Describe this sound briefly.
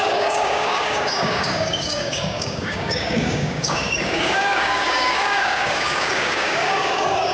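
Basketball game sound in a gymnasium: a basketball dribbled on the hardwood court, with crowd and player voices throughout.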